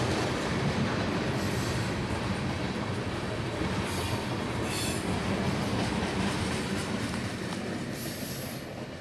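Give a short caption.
Freight train cars (tank cars, covered hoppers, boxcars) rolling past close by.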